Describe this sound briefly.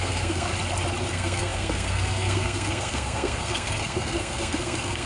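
Koi pond water running steadily.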